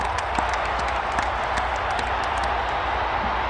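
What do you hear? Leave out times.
Stadium crowd cheering on an old TV football broadcast just after a long touchdown run, a steady noise of many voices.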